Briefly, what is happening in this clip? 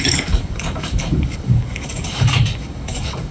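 Soft pastel working on textured pastel paper.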